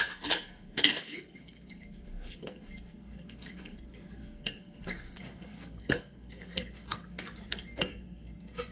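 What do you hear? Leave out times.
Metal bartending shaker tins being flipped, caught and knocked together, giving irregular clinks and clanks.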